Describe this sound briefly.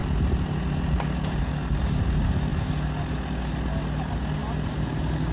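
Hiss of a fire hose spraying water onto a burning car, with steam hissing off the hot bodywork, over the steady running of a fire engine's engine and pump.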